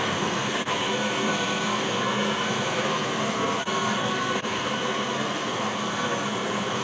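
A small electric motor running steadily, an even whirring hum that dips briefly three times.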